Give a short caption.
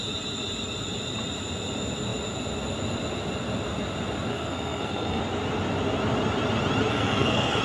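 Class 350 Desiro electric multiple unit running along the platform: a steady high-pitched whine over the rolling rumble of wheels on rail, which grows louder.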